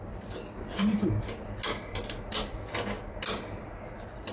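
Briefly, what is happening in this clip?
Metal hand tools clicking and tapping against the metal of the machine: about fifteen sharp, irregularly spaced knocks.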